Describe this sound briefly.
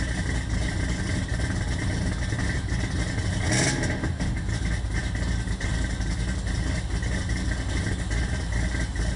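Small-block Chevy 350 V8 idling steadily through Flowmaster 40 Series mufflers on a true dual exhaust with an X-pipe, heard from behind the tailpipes.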